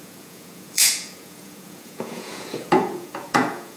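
Unboxing handling noise: a single sharp click about a second in, then a faint rustle and a few soft knocks as the iPad 2's white cardboard box is picked up and handled.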